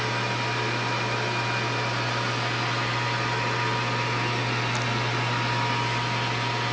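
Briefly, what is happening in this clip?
Victor 1640B engine lathe running, spindle turning with no cut being made.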